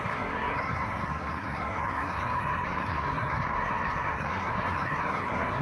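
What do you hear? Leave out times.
Dump truck's engine running steadily.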